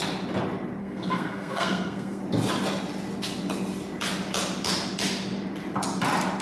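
Light clicks and taps of plastic toy kitchen pieces and play-dough tools handled on a table, a few at first, then several a second from about halfway.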